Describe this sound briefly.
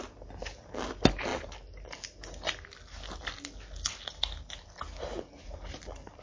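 Close-miked mouth sounds of a person eating by hand: chewing and crunching handfuls of rice and fried food, with many quick, sharp crackles.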